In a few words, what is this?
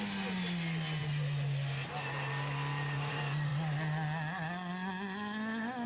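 race car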